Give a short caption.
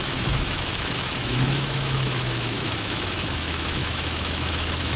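Suzuki Jimny driving, heard on board: the engine's low drone under a steady rushing noise.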